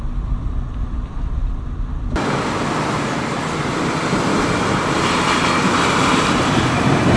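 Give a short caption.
Road noise of a moving vehicle.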